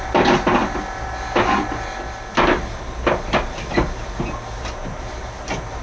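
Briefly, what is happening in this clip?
Irregular clicks and knocks of small trigger-style hand clamps being squeezed shut and set on the edge of a bench.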